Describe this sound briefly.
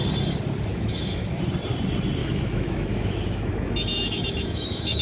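Traffic noise heard from inside a moving bus.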